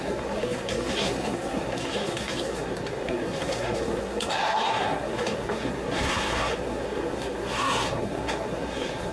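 Several wet slurps of spaghetti sucked off a fork, the loudest about four and a half seconds in, over the steady hum of a room fan.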